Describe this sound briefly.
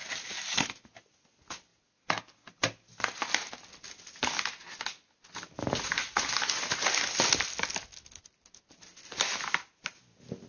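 Padded paper mailer crinkling and crumpling as it is opened and a DVD is pulled out.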